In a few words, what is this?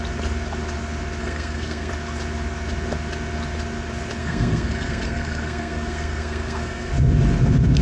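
cough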